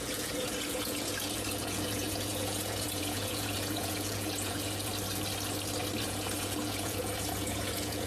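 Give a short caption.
Aquarium water trickling and splashing steadily, as from a filter's return flow, over a low steady hum.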